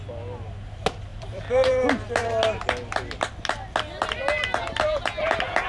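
A single sharp crack of a softball bat meeting the ball about half a second in, followed by shouting and fast, uneven clapping from players and spectators.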